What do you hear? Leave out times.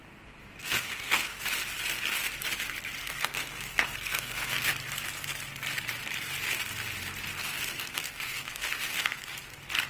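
Plastic courier mailer and bubble wrap crinkling as they are opened and unwrapped by hand.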